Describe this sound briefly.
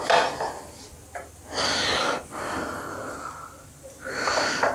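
Hands working cutlet balls in dry breadcrumbs on a ceramic plate.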